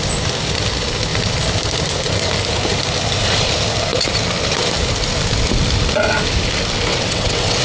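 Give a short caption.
Food sizzling on a barbecue grill, with scattered crackles and clicks.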